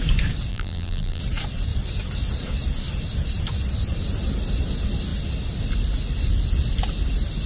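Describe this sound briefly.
Insects trilling in a steady, high-pitched night chorus, with a faster pulsing trill slightly lower in pitch, over a low steady rumble.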